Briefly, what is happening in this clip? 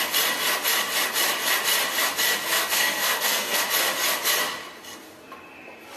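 Hand saw cutting through wood in quick, even back-and-forth strokes.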